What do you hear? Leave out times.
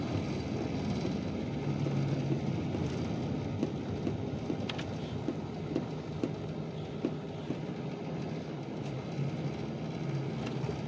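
Steady engine and tyre noise heard from inside a moving bus.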